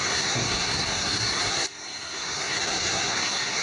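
Snowmelt creek and waterfall rushing over rocks in a steady hiss. About halfway through the sound drops away suddenly, then swells back up.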